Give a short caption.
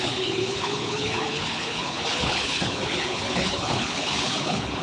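Keihan 6000 series electric train pulling out of an underground station.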